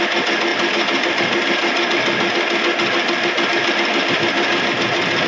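Metal lathe running with its chuck spinning: a steady mechanical whir with an evenly repeating pulse at one pitch.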